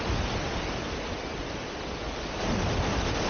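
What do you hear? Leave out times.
Surf washing onto a sandy beach, mixed with wind buffeting the microphone.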